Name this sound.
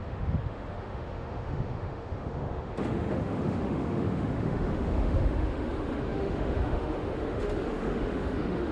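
waves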